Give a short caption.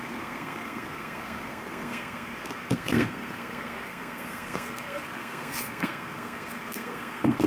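Scattered clicks and knocks of hands handling small wired parts and tools on a tabletop board.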